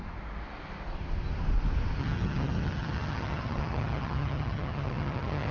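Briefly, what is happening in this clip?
Road traffic on a city street: a few vehicles pass close by one after another.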